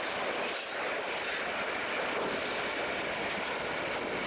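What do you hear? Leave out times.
Passenger train coaches rolling past at speed.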